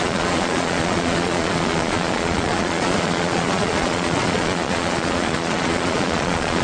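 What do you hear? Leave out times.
Stream water pouring steadily over a low concrete weir, an even rushing sound with no breaks.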